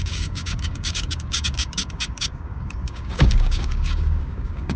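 Fishing reel clicking rapidly and irregularly, with a heavy dull thump about three and a half seconds in and another near the end.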